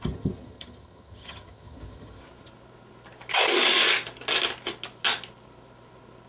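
Clear packing tape pulled off its roll in one long rip, then a few shorter pulls and tears. Before it come two dull knocks as the tube is handled.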